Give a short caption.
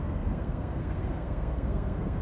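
Large container ship passing close by, its engine running with a steady low rumble.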